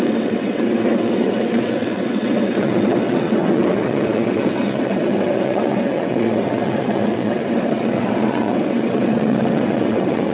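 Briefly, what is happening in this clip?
A 7 mm scale model train rolling past on its track.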